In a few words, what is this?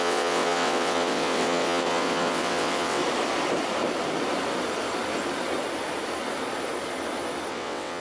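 diesel train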